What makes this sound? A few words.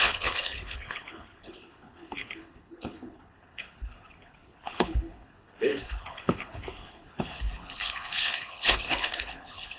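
card pack wrapper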